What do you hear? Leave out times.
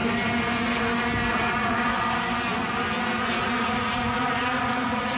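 A pack of racing sport trucks, many engines running hard at once in a continuous overlapping drone.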